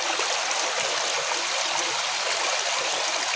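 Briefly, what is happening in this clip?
Small stream of water running over stones, a steady, even rush.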